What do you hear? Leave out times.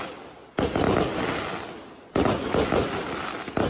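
Fireworks going off in a dense, rapid barrage of bangs and crackles. The barrage breaks off abruptly and resumes several times.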